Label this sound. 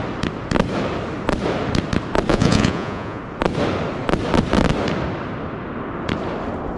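fireworks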